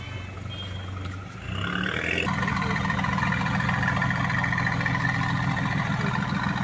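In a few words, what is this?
motorcycle engine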